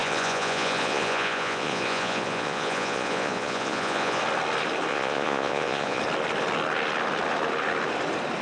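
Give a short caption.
Sikorsky Seahawk helicopter running on the ground with its main and tail rotors turning: a steady, loud engine and rotor noise with no let-up.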